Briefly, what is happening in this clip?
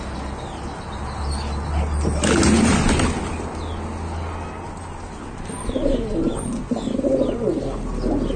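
A flock of domestic flying pigeons cooing over and over.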